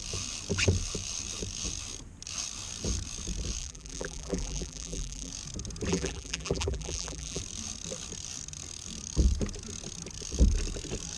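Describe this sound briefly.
Irregular knocks, creaks and mechanical clicks from a fishing kayak and its rigging and reel, over a steady high hiss of wind and water.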